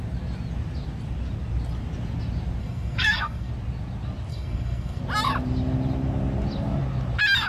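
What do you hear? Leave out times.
Ring-billed gull giving four short, sharp calls over a steady low rumble.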